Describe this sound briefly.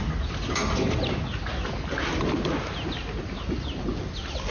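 A domestic pig feeding with its snout at a concrete floor.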